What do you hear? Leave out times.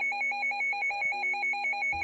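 Midland WR100 NOAA weather radio sounding its alert siren in alert-test mode.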